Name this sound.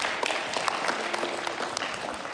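applause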